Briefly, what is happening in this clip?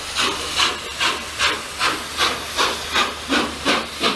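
Peppercorn A1 Pacific steam locomotive 60163 Tornado pulling away with cylinder drain cocks open: rhythmic hissing exhaust beats that quicken steadily as it gathers speed.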